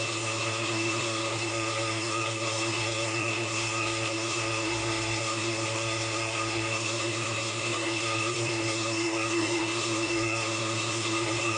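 Melasty electric milking machine's pump running steadily as it milks a cow through the attached teat cups: an even motor hum with a constant whine.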